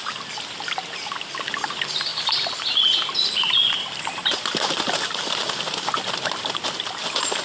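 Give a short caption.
Eurasian sparrowhawk beating its wings in dry leaf litter over its collared dove prey.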